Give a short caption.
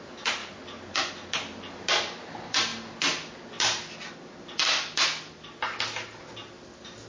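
Soft, regular ticking runs throughout.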